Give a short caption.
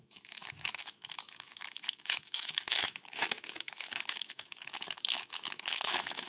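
Trading card pack wrapper crinkling and tearing as it is opened by hand.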